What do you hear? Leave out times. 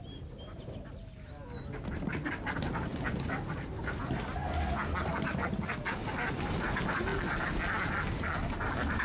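A flock of ducks quacking and chattering all at once, many overlapping calls.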